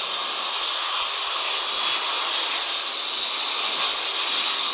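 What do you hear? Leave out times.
Jet engines of a twin-engine airliner on landing approach: a steady rushing noise with a faint high whine.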